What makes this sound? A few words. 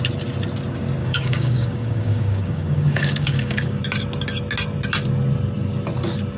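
ladle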